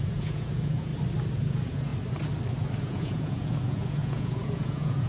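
Outdoor ambience: a steady low hum with a steady high insect-like buzz over it, and a few faint ticks.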